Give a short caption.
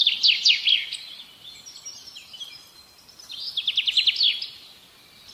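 A songbird singing.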